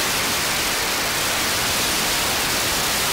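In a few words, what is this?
pulling tractor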